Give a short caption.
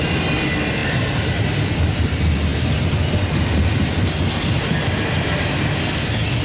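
Double-stack intermodal freight cars rolling past close by: a steady, loud rumble of steel wheels on the rails.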